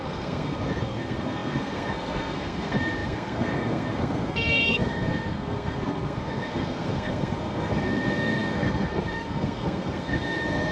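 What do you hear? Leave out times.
Kaabo Wolf King GT dual-motor electric scooter ridden at high speed: steady rushing wind noise with a high, steady electric motor whine and lower whine tones that rise and fall with speed.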